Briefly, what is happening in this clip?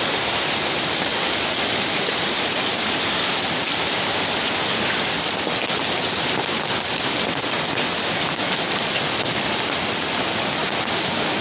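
Steady rain falling.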